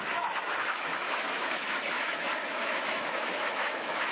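Several BAE Hawk T1 jets with Rolls-Royce Turbomeca Adour turbofans flying past in close formation: a steady, even jet rush with no break.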